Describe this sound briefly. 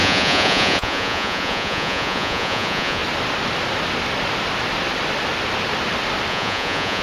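Water pouring over a small man-made dam spillway into a creek: a steady rush of falling water.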